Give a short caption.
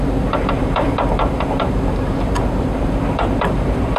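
Light, irregular clicks and ticks from hands working a fly at the tying vise, wrapping thread over foam on the hook: about a dozen small taps, some in quick clusters, over a faint steady hum.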